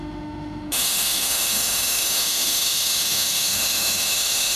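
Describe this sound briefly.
A 3 kW fiber laser welding machine's cabinet hums steadily with a few fan-like tones.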